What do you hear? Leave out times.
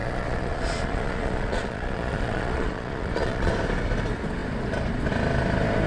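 Kawasaki Ninja 150R's single-cylinder two-stroke engine pulling through the gears: its pitch climbs, drops at each shift, and climbs again. Wind rumbles on the microphone throughout.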